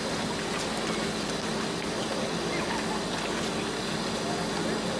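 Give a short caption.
Steady hum of machinery running, with people's voices talking indistinctly in the background.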